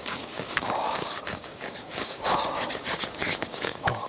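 Insects trilling steadily on one high tone, with scattered clicks and brief rustles in the brush over it.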